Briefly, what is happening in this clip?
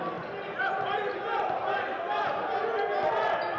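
A basketball dribbling and bouncing on a gym's hardwood court, with a steady murmur of crowd voices in the echoing hall and a few sharper thuds.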